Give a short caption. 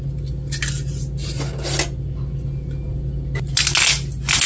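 Kitchen sounds.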